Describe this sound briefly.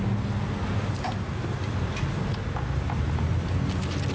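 Road traffic noise, vehicle engines running and passing steadily, with a few sharp clicks from a scooter's plastic top case being opened, shut and latched.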